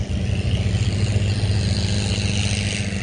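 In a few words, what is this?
boat engine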